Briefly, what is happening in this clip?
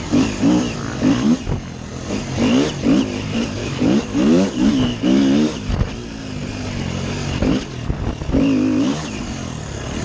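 Off-road dirt bike engine ridden hard, revving up and backing off over and over so its pitch rises and falls in repeated surges.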